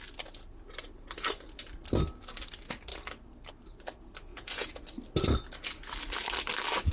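Hands opening a foil Pokémon booster pack: a run of sharp clicks and crinkles from the wrapper, with a longer stretch of crinkling and tearing about five and a half seconds in, and a few dull thumps of handling.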